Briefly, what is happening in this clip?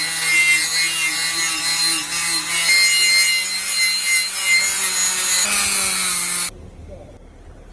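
Handheld power tool spinning a wire brush wheel against the steel of an old hawkbill folding pruning knife clamped in a vise, scrubbing off rust.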